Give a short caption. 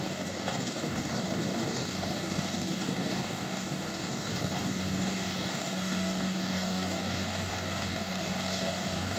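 Kubota combine harvester running steadily while cutting rice: a continuous diesel engine drone under the dense mechanical noise of its cutting and threshing gear.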